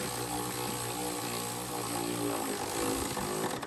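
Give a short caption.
Cordless power tool with a socket running 10 mm nuts down onto the shifter plate.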